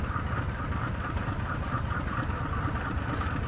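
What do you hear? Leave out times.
GE U15C (35 Class) diesel-electric locomotive's V8 diesel engine running steadily as it moves slowly over the track with its train, a low engine hum throughout.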